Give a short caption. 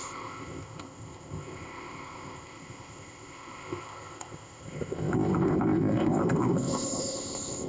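Scuba diver breathing through a regulator underwater.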